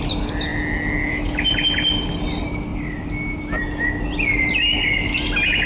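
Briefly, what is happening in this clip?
Several songbirds singing, short varied whistled phrases and chirps overlapping one another.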